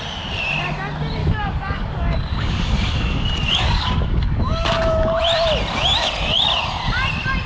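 Brushless electric motor of an Arrma Kraton 4S RC car whining, its pitch rising and falling again and again as the throttle is worked, over a steady low rumble of wind on the microphone.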